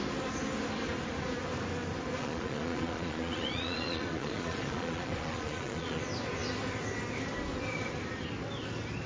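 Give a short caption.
A swarm of bees buzzing steadily around a hive in a fallen tree.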